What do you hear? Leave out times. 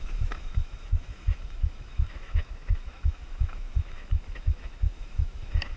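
Nukeproof Mega full-suspension mountain bike ridden down a rough downhill trail, heard through a ride-mounted camera: a rapid, irregular run of low thumps and knocks as the bike and camera jolt over the bumps.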